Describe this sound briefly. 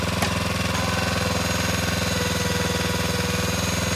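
Small gas engine of a hydraulic log splitter running steadily as logs are split, with a couple of sharp cracks.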